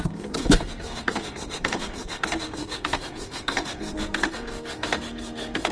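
A 3 hp Ideal hit-and-miss engine with igniter ignition, running: a rapid, even clatter from its moving parts and valve gear. One louder bang just under half a second in is a firing stroke.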